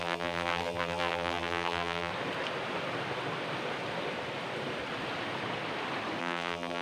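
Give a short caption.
Stream water rushing over rocks, a steady noise.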